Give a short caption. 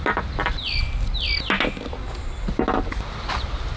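Jackfruit seeds and bulbs being dropped by hand onto a steel plate, making a string of irregular sharp taps and clicks.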